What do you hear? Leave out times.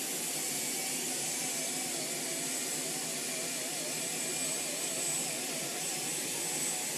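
Bell 206 JetRanger helicopter's Allison 250 turboshaft engine running on the ground with a steady high whine.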